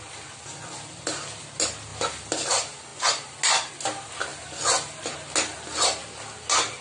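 Steel spatula scraping and tapping around a metal kadhai as crumbled milk cake is stirred and roasted in ghee, with frying sizzle underneath. Starting just over half a second in, the scrapes come irregularly, about twice a second. It is kept moving so it does not stick to the bottom while it browns lightly.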